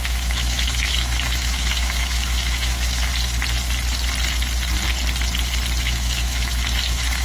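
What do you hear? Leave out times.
Flour-dredged fish fillets frying in hot oil in a nonstick skillet: a steady sizzle with scattered small crackles and pops.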